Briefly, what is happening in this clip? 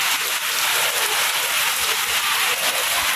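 Heavy rain falling steadily, an even hiss of rain on trees and surfaces.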